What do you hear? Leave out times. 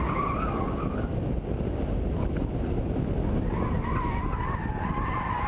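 A 2013 Scion FR-S driven hard on an autocross course, heard from a camera mounted on its side: a loud rush of wind and road noise.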